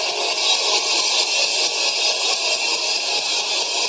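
A congregation praying aloud all at once: a steady, dense roar of many voices with no single voice standing out, and a faint low sustained tone underneath.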